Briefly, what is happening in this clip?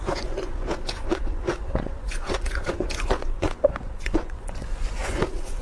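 Shaved ice dusted with matcha powder being bitten and chewed close to a clip-on microphone: a quick, irregular run of crisp crunches.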